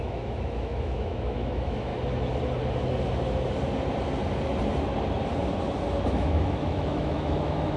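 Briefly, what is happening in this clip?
Tobu 9000 series electric train heard from inside the car while running through a subway tunnel: a loud, steady rumble of wheels and motors.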